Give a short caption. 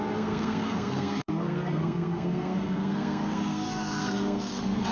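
Several autocross cars' engines racing together on a dirt track, revving up and down as the pack passes, with overlapping engine notes rising and falling.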